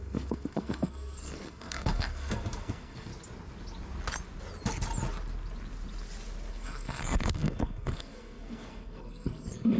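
Bellows bee smoker being pumped at a hive entrance, roughly every two seconds: each squeeze gives a short high squeak and a puff of air, among sharp clicks and knocks from handling.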